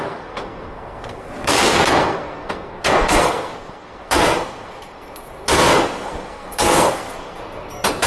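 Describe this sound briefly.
Semi-automatic pistol shots fired at irregular intervals, about twenty in all, some in quick pairs, each with a long echo off the walls of an indoor range.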